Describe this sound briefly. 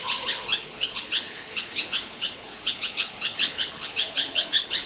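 Small birds chirping continually in quick high runs of notes.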